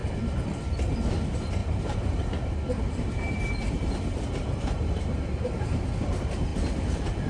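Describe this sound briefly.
Freight train's container flat wagons rolling past: a steady rumble of steel wheels on rail, with the clickety-clack of wheels crossing rail joints.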